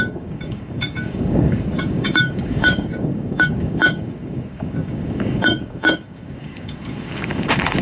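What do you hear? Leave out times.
Hammer driving a punch against a wheel bearing's outer race (cup) to tap it out of a caravan's brake drum hub: sharp, ringing metallic blows in clusters of three to six, with short pauses between clusters.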